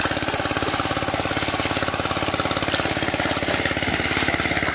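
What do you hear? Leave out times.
A small engine running steadily with an even, unchanging pulse.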